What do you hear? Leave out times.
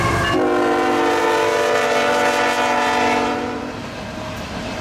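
Air horn of a CSX diesel locomotive sounding a multi-note chord in long blasts for a grade crossing.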